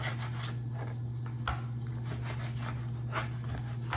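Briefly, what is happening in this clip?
A knife slicing raw chicken breasts, with wet squishing and scattered knocks of the blade on the board.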